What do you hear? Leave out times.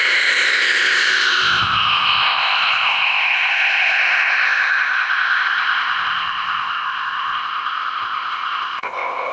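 Radio-controlled Liebherr LRT 1100-2.1 model crane running.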